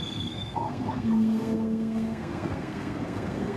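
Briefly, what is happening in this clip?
Stockholm commuter rail X10 electric multiple unit rolling past along a platform, a steady rumble from wheels on the rails with a few brief high squeals.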